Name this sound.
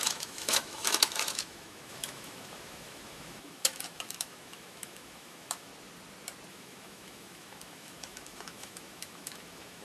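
whisk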